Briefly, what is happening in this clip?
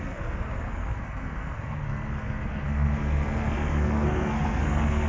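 Steady outdoor background noise.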